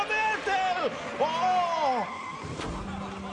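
Men's wordless, alarmed cries mixed with squealing race-car tyres skidding on a slippery track. About two and a half seconds in comes a click, then a steady low hum.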